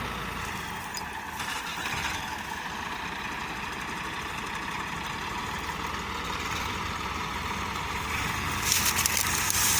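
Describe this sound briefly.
Diesel engines of two Massey Ferguson 260 tractors running together as they haul a loaded sugarcane trolley, a steady drone.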